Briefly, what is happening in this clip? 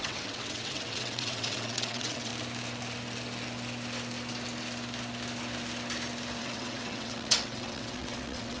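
Genie garage door opener motor running, raising the door with a steady hum over even mechanical noise. It keeps going up with a safety sensor blocked, because the sensors only stop the door when it is closing.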